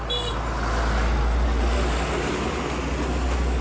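Outdoor traffic noise: a steady, loud rush with a deep rumble underneath, and a brief high-pitched toot about a third of a second in.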